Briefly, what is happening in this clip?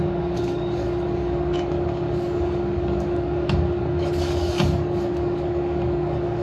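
Hands kneading soft, wet flour dough in an aluminium bowl: faint squishing and rubbing, with a few light clicks, over a steady hum.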